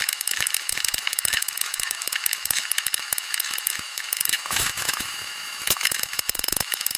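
Chef's knife chopping raw potatoes on a plastic cutting board: quick, irregular taps of the blade on the board. The taps ease off a little past halfway and pick up again near the end.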